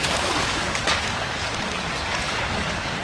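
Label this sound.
saw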